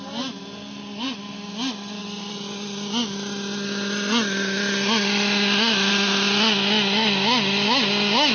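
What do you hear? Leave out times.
Traxxas T-Maxx 3.3's small two-stroke nitro engine idling, with repeated throttle blips that swing the pitch up and back down.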